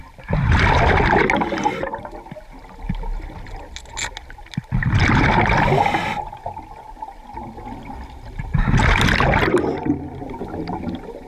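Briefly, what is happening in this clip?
Scuba diver breathing underwater through a regulator.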